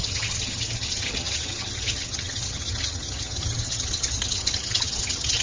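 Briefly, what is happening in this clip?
Light rain and dripping water: a steady hiss with many fine drop ticks.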